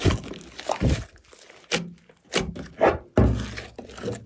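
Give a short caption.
Glossy slime being stretched, pulled and kneaded by hand, giving an irregular run of sticky crackles, pops and squelches with brief pauses.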